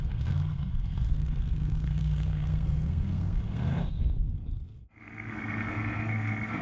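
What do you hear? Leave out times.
Formula offroad buggy engines at full throttle racing up a mud drag strip, their pitch rising and falling.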